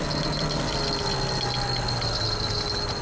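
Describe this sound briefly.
Spinning reel being cranked while a small fish is fought on the rod: irregular light ticking over a steady low hum and a high insect drone.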